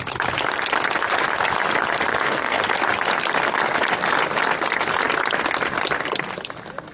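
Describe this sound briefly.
Audience applauding.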